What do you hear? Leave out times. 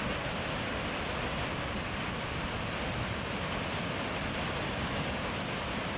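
Whitewater of the Chelan River falls rushing steadily and loudly through the rapids.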